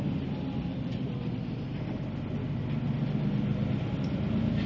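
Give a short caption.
Inside a moving bus: steady engine drone and road rumble.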